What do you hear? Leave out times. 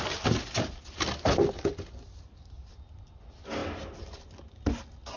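Sheet of rigid foam insulation board being cut and handled: scraping, squeaking and rubbing in long bursts, with a few sharp snaps and knocks.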